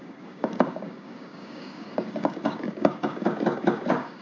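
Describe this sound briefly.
Light plastic knocks and clicks as the probe of a pen-type pH meter is worked around in a small plastic sample cup of vinegar, tapping against the cup. There are two sharp knocks early on.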